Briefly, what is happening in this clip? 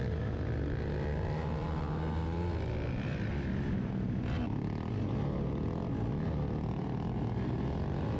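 450cc outlaw kart engine, a single-cylinder four-stroke, heard onboard as it races.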